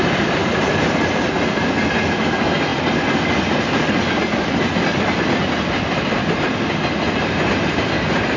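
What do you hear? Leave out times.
Freight train of covered hopper wagons rolling past, its steel wheels rumbling and clattering steadily on the rails.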